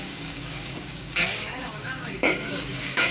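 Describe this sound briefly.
Metal spatula stirring and scraping sliced onions in a sizzling sour-spicy sauce in a wok, with repeated clinks of the spatula against the pan.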